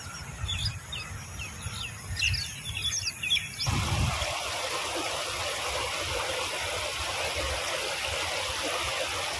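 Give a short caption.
Small birds chirping over wind rumbling on the microphone.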